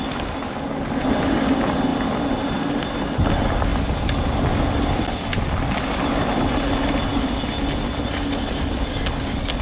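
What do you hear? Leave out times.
Homemade all-wheel-drive electric mobility scooter on the move: a steady motor whine over a low rumble.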